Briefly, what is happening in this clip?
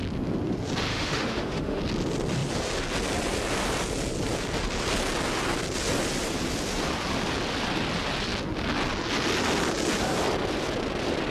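Wind buffeting the microphone and the rumble of a Rocky Mountain Construction hybrid roller coaster train running fast over its steel-topped track.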